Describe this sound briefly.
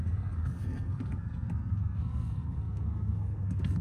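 Steady low hum of a car engine idling, heard from inside the cabin, with faint clicks and rustles of handling here and there.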